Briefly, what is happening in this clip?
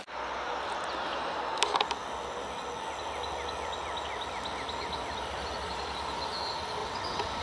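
Birds calling in short high chirps over a quiet field.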